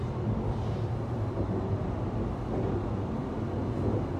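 Steady low running rumble of an E657 series electric train under way, heard from inside the car's deck area.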